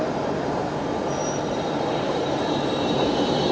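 City tram rolling along street track, its rumble growing louder over the last second or so as it comes closer, with faint high squealing tones from the wheels coming in near the end.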